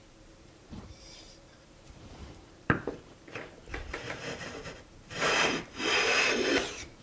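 Hand bench plane (Harbor Freight No 33) taking shavings off the edge of a poplar board, its freshly sharpened blade cutting wood. A sharp knock about three seconds in, then a few lighter strokes and two loud scraping strokes near the end.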